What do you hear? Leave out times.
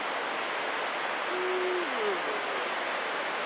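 Victoria Falls' falling water making a steady, even rushing noise.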